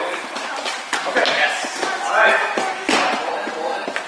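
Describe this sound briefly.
Indistinct voices of players talking in a large gym, broken by a few sharp knocks of a volleyball being struck or bouncing on the floor.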